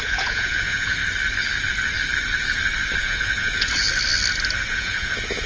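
Steady chorus of night insects: several high trills held at even pitches, with a brief extra buzz about three and a half seconds in.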